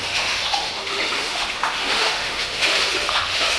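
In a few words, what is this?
water splashing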